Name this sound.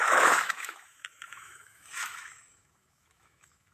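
water splashing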